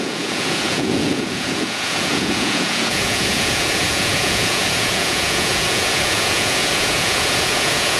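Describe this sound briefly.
Steady rushing splash of a large fountain, water pouring off the rim of its raised bronze basin and falling into the pool below.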